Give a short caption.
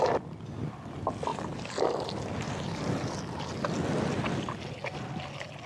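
Pomegranate arils being crushed under a heavy stone pestle in a stone mortar: a wet squelching and crunching, with scattered short knocks.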